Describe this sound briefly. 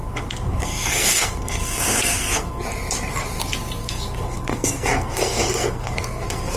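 Close-miked eating of ice cream cones: biting and chewing, with many small crunches and clicks from the wafer cone.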